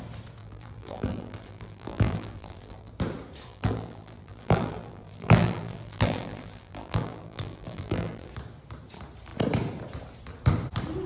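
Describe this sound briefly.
Soccer ball kicked back and forth in one-touch passes across a concrete floor.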